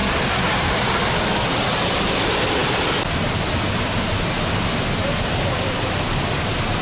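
Steady loud rush of the Upper Düden waterfall, heard from the cave passage behind the falling water. The hiss drops a little about three seconds in.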